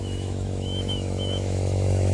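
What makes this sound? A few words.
engine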